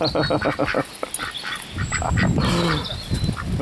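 Domestic ducks quacking, with a quick run of short quacks in the first second and then more scattered calls.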